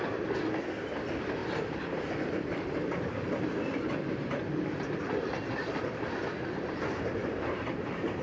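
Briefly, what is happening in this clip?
Freight train of tank cars rolling past close by: a loud, steady rumble of steel wheels on rail, with faint scattered clicks.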